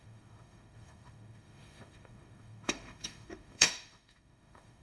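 A metal fork clicking a few times against a ceramic plate, the loudest click about four seconds in as the fork is set down on the plate.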